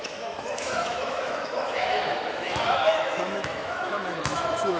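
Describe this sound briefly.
Basketball game in a gym: a ball bouncing on the hardwood floor in repeated sharp knocks, with indistinct shouts and chatter from players and spectators echoing in the large hall. A few short high squeaks come through.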